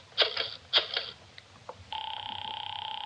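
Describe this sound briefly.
Rotary telephone being dialed: about six spins of the dial, each a short run of clicks.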